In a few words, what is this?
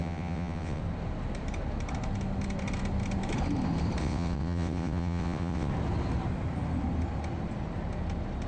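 bus engine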